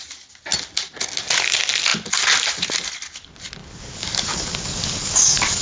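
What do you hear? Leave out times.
Cardboard being handled on a table: a cardboard tube rolled over a flat cardboard sheet, the sheet folded, and a flat cardboard piece slid and scraped across the table, with irregular crinkling and crackling.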